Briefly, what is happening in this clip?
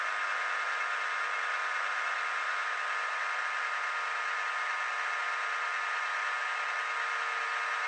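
Geared-head mill-drill running its spindle with a steady gear whine, a centre drill in the chuck over an aluminium plate.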